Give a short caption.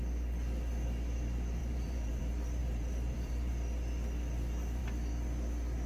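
Steady low background hum with a few sharp metal clicks and clinks scattered through it, from hands working the carriage and tool post of a 7x10 mini lathe.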